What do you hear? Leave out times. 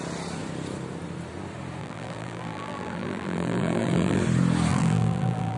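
Light highway traffic: single cars and trucks passing one at a time, their tyre noise swelling and fading.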